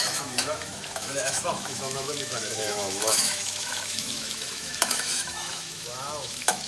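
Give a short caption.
Meat frying and sizzling in hot metal pans, with scattered clicks and scrapes of metal utensils, as liquid is poured over it from a metal pot.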